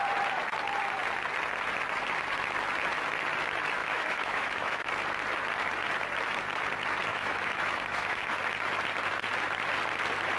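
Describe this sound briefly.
Long, steady applause from a large crowd of people clapping, dense and unbroken.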